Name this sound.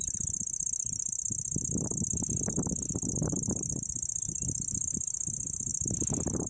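lanceolated warbler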